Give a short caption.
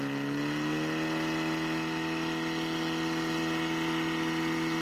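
Portable fire pump's engine running hard at high revs.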